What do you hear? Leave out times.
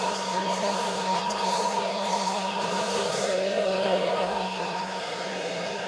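Aillio Bullet coffee roaster's cooling fan running steadily, a whir with a low hum and a thin high whine, as a freshly discharged batch of beans cools in the cooling tray.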